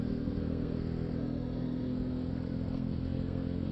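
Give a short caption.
Suzuki Shogun 125's single-cylinder four-stroke engine under way, its pitch climbing under throttle and dropping back several times, with a steady low road and wind rumble.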